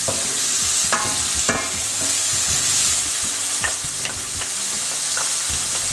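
Chopped onion sizzling in hot oil in a non-stick frying pan as it starts to fry. A wooden spatula stirs it, scraping and knocking against the pan a few times.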